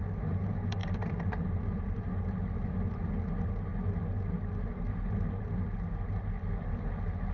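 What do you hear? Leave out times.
Steady wind rush over a bike-mounted camera's microphone while racing a road bike at speed, with road noise underneath.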